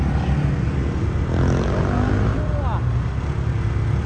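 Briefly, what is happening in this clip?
Steady city street traffic.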